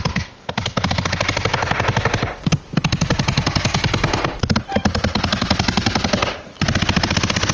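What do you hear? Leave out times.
Hammer driving nails into wooden wall framing, a fast, continuous run of blows broken by a few short pauses.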